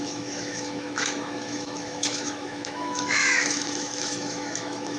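A crow cawing once, a harsh call a little over three seconds in, over a steady low hum, with a few faint clicks and taps.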